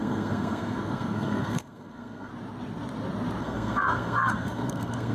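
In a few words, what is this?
bird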